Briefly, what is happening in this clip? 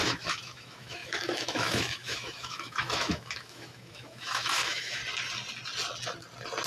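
Clear plastic wrapping around a bundle of fabric being torn open and crinkled by hand, in irregular bursts of rustling and tearing.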